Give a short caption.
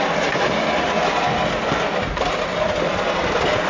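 Pickup truck running with a Fisher 8.5' HD plow blade pushing snow along a driveway: a noisy scraping rumble with scattered clicks.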